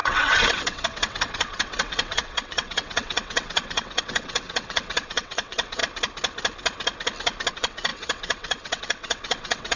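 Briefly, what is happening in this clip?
Verner 3V three-cylinder radial engine on a Legal Eagle XL ultralight being started: a click and a short steady whine as it is cranked.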